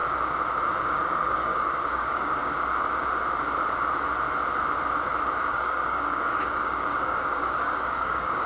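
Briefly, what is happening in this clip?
Steady background hiss with a low hum underneath, even throughout, like running machinery or ventilation.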